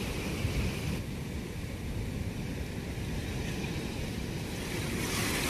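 Rough sea surf breaking and washing over a rock breakwater, a steady rushing noise that grows louder about five seconds in. Wind buffets the microphone with a low rumble.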